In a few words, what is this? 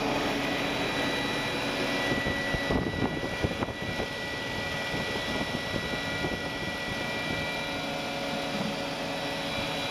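air pump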